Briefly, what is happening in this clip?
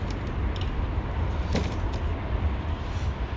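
Steady low rumble, with a few brief sharp clicks or chirps scattered through it.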